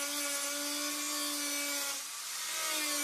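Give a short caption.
Angle grinder with a cut-off wheel cutting through the steel rear fender of a VW Beetle, its motor whine dipping and rising under load. It breaks off abruptly and restarts several times.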